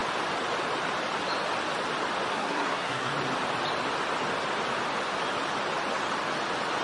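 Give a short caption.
Steady rushing of flowing water, like a stream, holding an even level throughout, with a few faint short high chirps over it.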